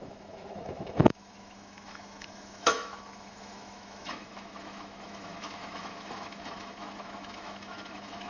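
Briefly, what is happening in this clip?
Rock-Ola Max 477 jukebox's record-changing mechanism running between records.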